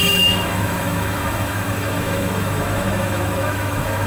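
A brief high-pitched tone in the first half second, then steady low hum and hiss of room noise.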